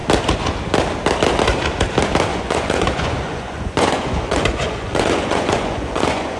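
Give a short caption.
Fireworks display: a dense, continuous barrage of bangs and crackling from aerial shells bursting and ground fountains spraying sparks.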